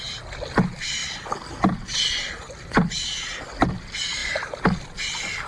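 Double-bladed paddle strokes in a canoe, about one a second, alternating sides: each stroke gives a sharp knock followed by a splashing swish of water off the blade.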